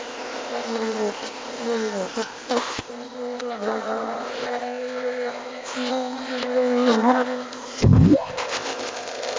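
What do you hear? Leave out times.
A fly buzzing around, its drone wavering up and down in pitch as it moves, with a few sharp clicks along the way.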